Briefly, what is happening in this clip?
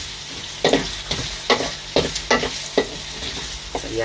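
Garlic and onion sizzling in hot oil in a frying pan.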